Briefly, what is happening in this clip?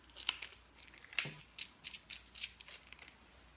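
Small metal hardware handled and threaded by hand: a nut and washers on a short bolt pushed through a rubber balloon diaphragm, giving a few sharp, irregularly spaced metal clicks with faint rubbing between them.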